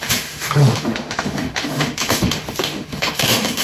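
Gift wrapping being handled by hand: a run of faint, short paper crinkles and rustles as a gift bag and its paper are pulled open.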